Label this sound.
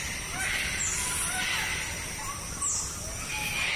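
cockatoo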